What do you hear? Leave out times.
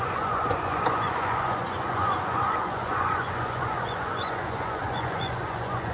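A flock of carrion crows taking off from a roost together.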